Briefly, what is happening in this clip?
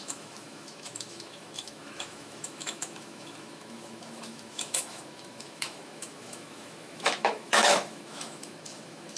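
Scattered small metal clicks and taps as nuts and small parts are handled on an alternator's aluminium rear housing.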